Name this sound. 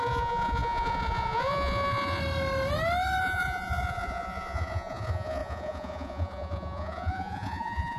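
fire engine siren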